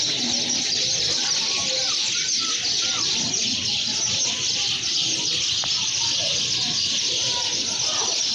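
A dense, continuous chorus of many birds chirping together, with a few short gliding calls standing out and one sharp click about five and a half seconds in.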